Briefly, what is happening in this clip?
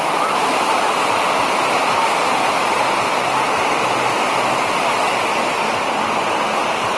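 Steady wash of sea surf breaking on the beach.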